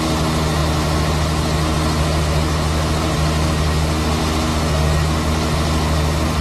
Sound effects > Vehicles
Ferrari Engine On Front
Front POV of a Ferrari engine turning on. Recorded with: Sound Devices Mix Pre 6 - II, Sennheiser MKH 50